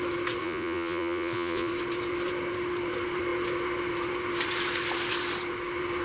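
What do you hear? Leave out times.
Hands pressing raw chicken into a dry breaded coating mix on a foam plate: soft crumb rustles and small clicks.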